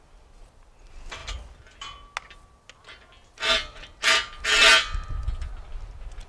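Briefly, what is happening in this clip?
Metal tools and steel parts clanking on the sawmill's steel track.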